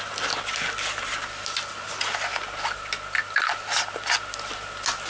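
Small clear plastic screw-top bead storage jars being handled in their case, picked up and set back: scattered light plastic clicks and taps, busiest about three and a half seconds in.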